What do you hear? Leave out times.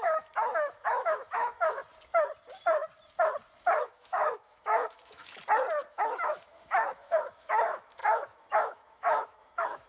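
Hounds barking treed.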